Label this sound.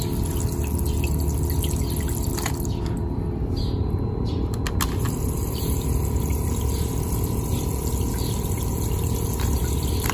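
water spray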